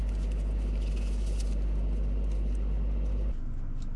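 Steady low rumble inside the Chery Tiggo 8 Pro Max's cabin, which drops away abruptly near the end.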